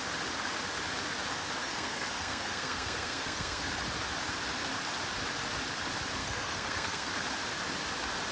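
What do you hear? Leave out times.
Waterfall and the cascades of its stream rushing steadily over boulders, a constant even roar of water.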